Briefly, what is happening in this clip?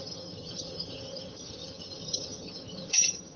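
Chicken and tomatoes simmering in a karahi.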